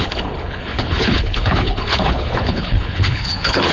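A string of irregular knocks and thumps on a small fishing boat, over a steady wind rumble on the microphone.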